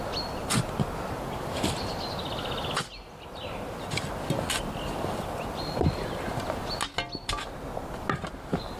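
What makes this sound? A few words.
spade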